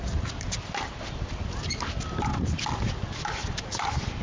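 Pickleball paddles hitting the plastic ball in a fast rally: a rapid series of sharp pocks, about two a second, each ringing very briefly.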